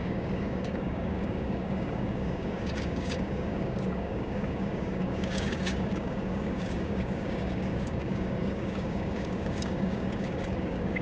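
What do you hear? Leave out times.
Steady hum of a parked car's running engine and ventilation heard inside the cabin, with scattered soft clicks of chewing and paper handling.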